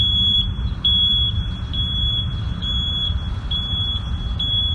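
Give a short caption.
School bus backup alarm beeping while the bus reverses.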